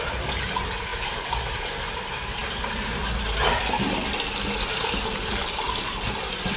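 Water running steadily out of a side pipe and splashing onto the floor of a brick storm-water tunnel.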